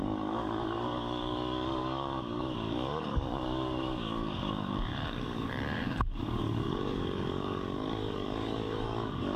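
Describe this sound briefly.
Pit bike's single-cylinder four-stroke engine heard from on board while racing, its pitch rising and falling again and again as the rider revs through the gears.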